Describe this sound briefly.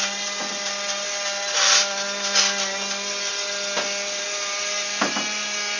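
Small brushed quadcopter motor on a radio-controlled fan boat spinning a small air propeller.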